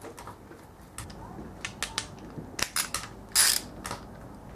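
Metal hand tools being handled: a socket and ratchet wrench clicking and clinking in a string of sharp, separate clicks and knocks, with a short rasp about three and a half seconds in.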